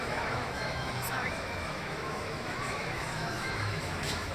Walking with binaural mics in a casino in Las Vegas
NV, USA, 5 July